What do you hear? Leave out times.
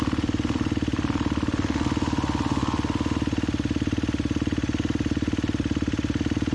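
Enduro dirt bike engine running steadily.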